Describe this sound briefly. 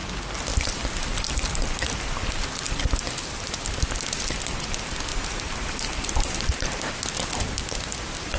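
Wood bonfire crackling, with irregular sharp snaps and pops over a low rumble of the flames, swelling louder now and then.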